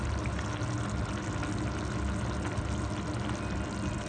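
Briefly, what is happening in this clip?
Minced-meat and tomato sauce simmering in a frying pan, bubbling steadily.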